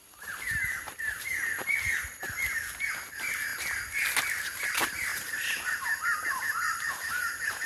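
An animal's long chattering call: a fast, unbroken run of short repeated notes that starts about half a second in, with some lower notes in the second half.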